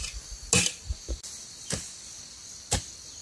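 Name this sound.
chopping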